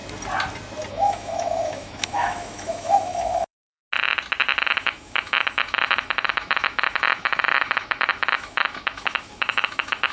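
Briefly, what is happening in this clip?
Geiger counter clicking.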